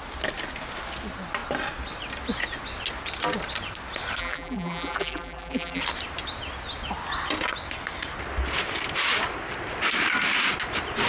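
Sharp clicks and knocks of wooden sticks being handled at an open wood fire, then a rough scraping noise about nine seconds in and again about ten seconds in as a large metal wok is moved.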